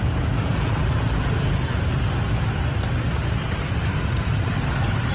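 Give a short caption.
Road traffic noise, a steady dense rumble heavy in the low end.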